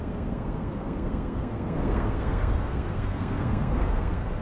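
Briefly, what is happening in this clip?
Mediterranean surf breaking and washing ashore in a steady rush, with wind rumbling on the microphone.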